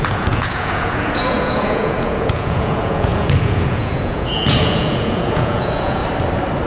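Indoor basketball game on a hardwood gym floor: a ball bouncing in repeated knocks and sneakers giving short high squeaks, all echoing in the large hall.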